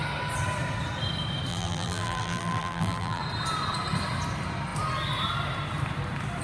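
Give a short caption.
Echoing gymnasium din of volleyball play: balls being hit, short sneaker squeaks on the court floor, and the chatter of players and spectators.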